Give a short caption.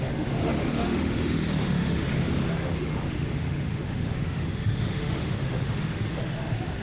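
Street traffic with motor scooters and cars driving past, their engines swelling as they pass, and people's voices close by.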